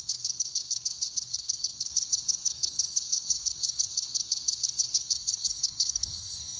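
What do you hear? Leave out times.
Brood X periodical cicadas calling.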